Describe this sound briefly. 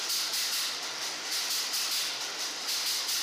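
R142 subway train pulling out of the station and gathering speed.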